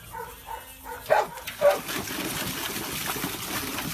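A dog splashing water in a metal bowl, a steady sloshing and spattering that sets in about two seconds in. Just before it, two short barks about one and a half seconds in.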